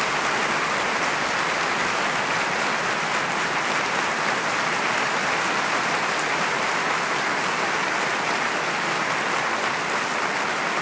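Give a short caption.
Audience applauding steadily in a theatre.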